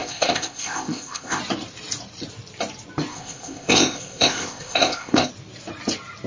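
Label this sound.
stirring pan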